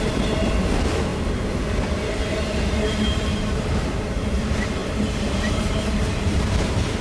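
Freight train's autorack cars rolling past at close range: a loud, steady rumble of steel wheels on rail.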